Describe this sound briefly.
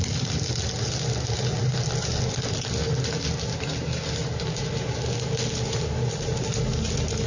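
Paniyaram batter sizzling steadily in the oiled cups of a paniyaram pan over a gas flame, as the balls fry after being turned.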